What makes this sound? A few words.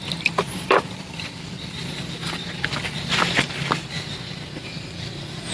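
water splashing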